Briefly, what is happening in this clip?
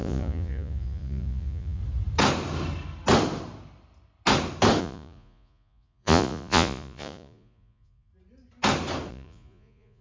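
Gunshots in an indoor shooting range: about fourteen sharp reports at uneven intervals, each with a short echo off the range walls. Among them is a Taurus Tracker .357 Magnum double-action revolver being fired.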